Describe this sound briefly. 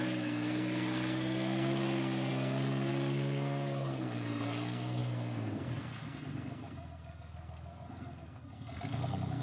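Ford Bronco II's engine revving up and down as it is driven through mud.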